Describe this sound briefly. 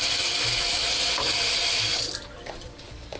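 Water running from a bathroom tap into the sink as a steady hiss.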